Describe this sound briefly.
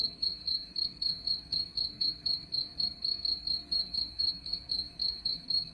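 Recorded cricket chirping played back through a smartphone speaker, a cricket-sound track meant to repel rats.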